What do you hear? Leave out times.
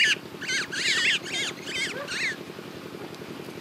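A bird calling.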